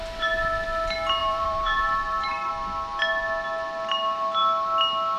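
Chimes ringing: clear bell-like notes struck at irregular moments, about one every half second, each left to ring on so that they overlap.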